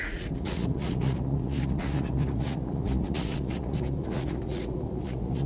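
Soft scuffing and rubbing noises, a few a second, from someone walking across a tiled floor with a phone in hand, over a low steady hum. A short falling squeak comes right at the start.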